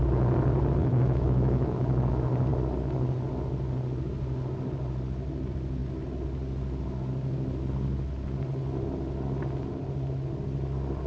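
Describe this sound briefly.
Propeller aircraft's piston engines droning steadily.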